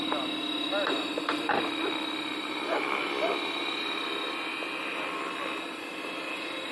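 Align T-Rex 550E electric RC helicopter in flight: a steady hum from the rotor with a high, even whine from the electric motor and gears. Three sharp clicks between about one and two seconds in.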